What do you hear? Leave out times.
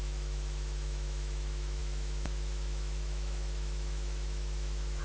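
Steady electrical hum with a low hiss.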